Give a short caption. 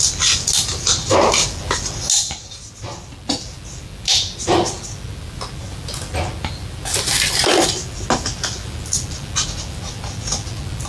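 Plastic diffuser dome of a 14-watt LED bulb being pried and twisted off its housing with a flat pry tool.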